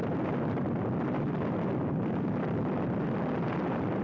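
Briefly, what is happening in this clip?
Steady rumble of a moving vehicle in city traffic, with wind buffeting the microphone.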